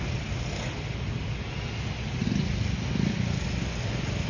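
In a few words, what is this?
motorcycle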